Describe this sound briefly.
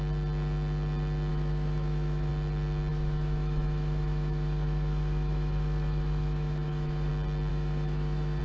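Steady electrical mains hum: a low buzz with many higher overtones, unchanging, with no engine or crowd sound audible.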